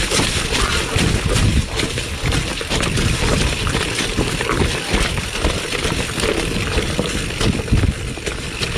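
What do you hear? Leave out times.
Mountain bike rolling down a rough dirt forest trail: tyres running over leaves, dirt and stones, with frequent rattles and knocks from the bike over bumps.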